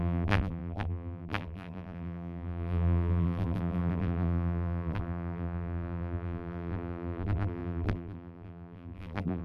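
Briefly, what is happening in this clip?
Scania N230UD double-decker bus heard from its upper deck while on the move.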